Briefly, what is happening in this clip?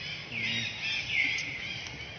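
High-pitched animal calls: a quick run of short rising-and-falling chirps throughout.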